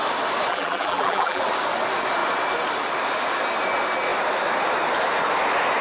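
Steady roar of heavy city street traffic, with a faint high-pitched whine from about half a second in until about four and a half seconds in.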